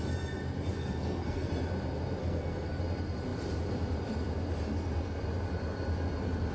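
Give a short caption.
Freight train of rock hopper cars moving behind a Wheeling and Lake Erie diesel locomotive: a steady low engine drone with high wheel squeals that rise and fall, and a few clanks from the cars.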